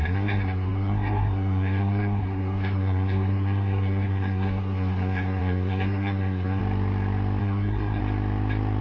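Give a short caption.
Side-by-side UTV engines running at low trail speed.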